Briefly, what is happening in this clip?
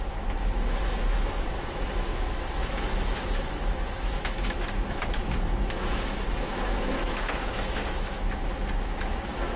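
Inside a ship's cabin on a ferry during a fairly rough sea crossing: a steady low drone from the ship's engines and machinery.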